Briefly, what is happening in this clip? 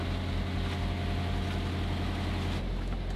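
The sailboat's inboard engine idling steadily, heard below deck as a loud, even low hum.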